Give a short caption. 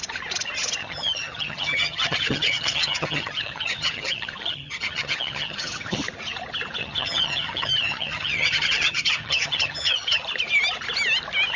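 Bird-lure recording of bulbul-type birds calling at once: a continuous, dense chatter of fast, high, repeated notes, played to draw in grey-cheeked bulbuls (cucak jenggot).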